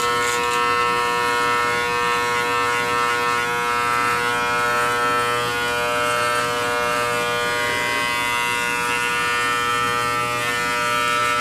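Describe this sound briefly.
Cheap electric dog clippers running with a steady buzz while trimming chest and belly hair.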